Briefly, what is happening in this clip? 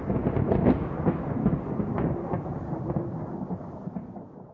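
Rolling thunder rumble with a crackling, rain-like hiss.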